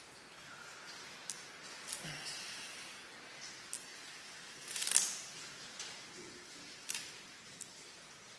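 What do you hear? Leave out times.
Masking tape being pulled off the roll in short ripping pulls.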